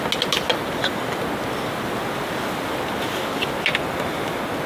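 Sharp clicks from a trail camera being handled on a tree: a quick run of four or five about half a second in, and one more near four seconds, over a steady background hiss.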